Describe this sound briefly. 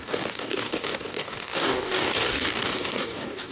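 Foil crisp packet crinkling and rustling as hands work it open and rummage inside, with crunching crisps.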